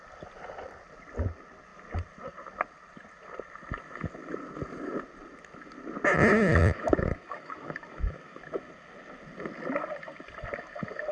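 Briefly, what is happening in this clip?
Muffled underwater sound through a camera's waterproof housing.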